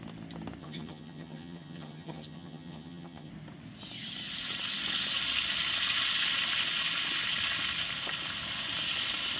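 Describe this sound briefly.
Seasoned fish put into hot cooking oil.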